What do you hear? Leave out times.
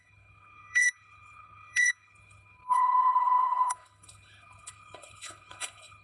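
Interval timer counting down.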